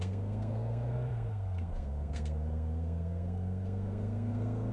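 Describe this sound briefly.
A motor vehicle engine running in the background with a steady low hum.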